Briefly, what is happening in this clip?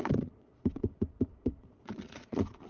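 Crinkling plastic bag and clicking keys as a hand handles a car key fob wrapped in plastic on the console tray.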